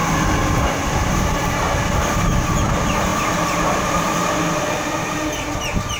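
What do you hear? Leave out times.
Sydney Trains Waratah double-deck electric train running past along the platform.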